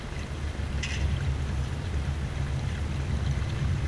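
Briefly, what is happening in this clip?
Sailboat under sail: a steady low wind rumble on the microphone and water washing past the hull, with a few short ticks or splashes.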